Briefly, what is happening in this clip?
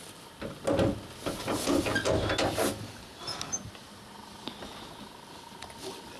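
Dogs barking.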